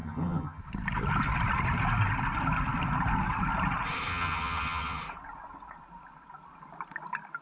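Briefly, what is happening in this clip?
Scuba regulator breathing heard underwater.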